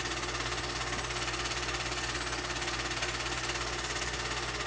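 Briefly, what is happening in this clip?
Movie projector running with a steady mechanical whir and low hum.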